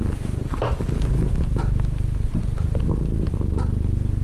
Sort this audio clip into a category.
Sound effects > Animals